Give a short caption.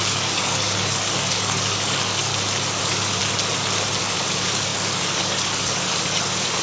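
Steady recorded rain, an even dense hiss, layered over low steady hum-like tones.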